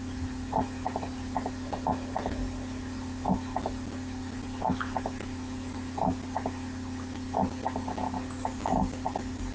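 Computer mouse clicking at irregular intervals, short separate clicks a fraction of a second to over a second apart, as points of a drawing are placed, over a steady low hum.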